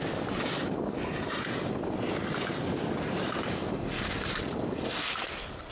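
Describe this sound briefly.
Slalom skis scraping and carving on hard-packed snow, one rasping stroke after another as the skier turns through the gates, with sharp clacks of gate poles being struck.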